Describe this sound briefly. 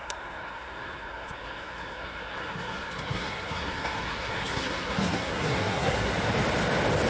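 Electric train passing along the track.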